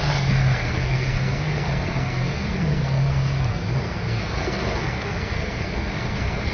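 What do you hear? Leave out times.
Small sea waves lapping and washing up the sand.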